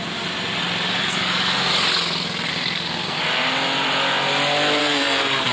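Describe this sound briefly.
Race car engines running hard on a dirt track, several engine notes over a rushing noise, getting louder as one car comes close.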